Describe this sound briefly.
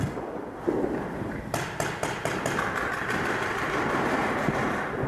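Paintball marker firing quick bursts of sharp pops.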